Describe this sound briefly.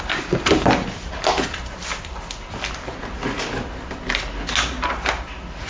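Sheets of paper rustling as they are gathered, shuffled and leafed through on a desk, with scattered light knocks of things being set down.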